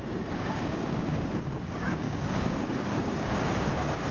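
Small waves washing and breaking in the shallows, with wind buffeting the microphone.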